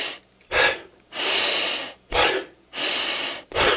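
A man breathing close to a microphone in a slow in-breath, strong out-breath pattern: three long, slow breaths in through the nose, each followed by a short, forceful breath out.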